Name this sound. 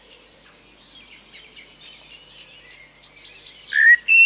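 songbird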